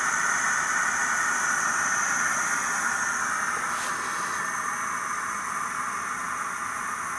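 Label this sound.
rice cooker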